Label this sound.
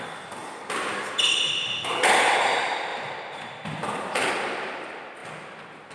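squash ball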